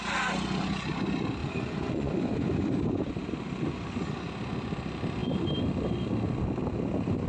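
Motorcycle riding along a road: the engine running under uneven wind rush on the microphone.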